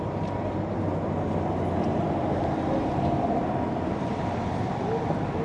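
A city bus driving past close by, its engine and tyres growing louder through the middle and then easing off, over steady street noise and people talking.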